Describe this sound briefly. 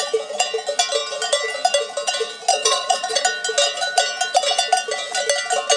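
Dense, continuous jangling of many sheep bells, some 130 traditional Provençal sonnailles (platelles, piques, clavelas and redons), clanking unevenly as the flock walks.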